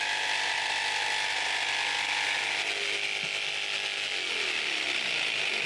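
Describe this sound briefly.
Mafell P1CC jigsaw running steadily as it cuts a circle through an MDF board on its circle guide.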